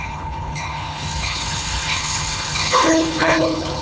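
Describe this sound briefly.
Metra bilevel commuter train approaching with its cab car leading.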